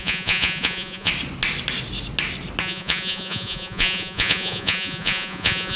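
Chalk writing on a blackboard: an irregular run of sharp taps and clicks as each stroke and dot hits the board, with faint scratching between them.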